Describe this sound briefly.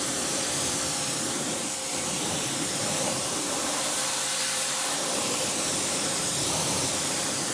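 Pressure washer running, its jet hissing onto a car wheel to rinse off snow foam, with the steady hum of the pump motor underneath.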